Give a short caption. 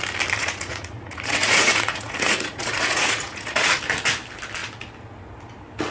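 Loose plastic LEGO bricks rattling and clattering inside sealed plastic bags as the bags are picked up and handled.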